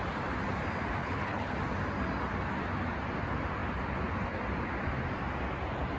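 Steady road traffic noise from a multi-lane road below: a continuous hum of passing cars with no single vehicle standing out.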